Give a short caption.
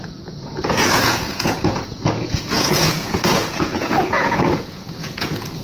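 Small toy cars and plastic figurines being picked up and set down on a tabletop: irregular light clicks and knocks.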